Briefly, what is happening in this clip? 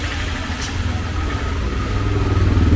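Street traffic in a narrow street.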